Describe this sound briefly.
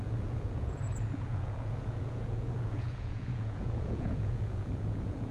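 Airflow of the paraglider's flight buffeting the microphone of a selfie-stick action camera: a loud, steady rush, heaviest in the low end.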